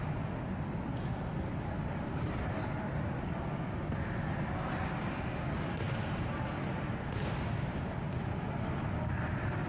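Steady low room rumble of an indoor gym, with a few faint, scattered thuds of volleyballs being set and bouncing on the court floor.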